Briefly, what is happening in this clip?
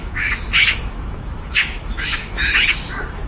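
Many birds calling at once: a dense run of short, sharp calls, some with arching up-and-down notes, overlapping throughout.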